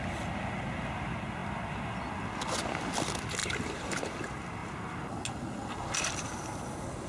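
Handling noise from hands and a padded jacket moving close to the microphone: a run of sharp rustles and clicks from about three seconds in, over a steady low outdoor rumble.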